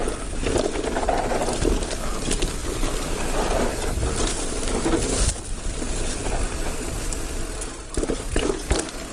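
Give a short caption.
Wind rushing over the camera microphone while an electric mountain bike's knobby tyres and frame rattle over a rough trail descent.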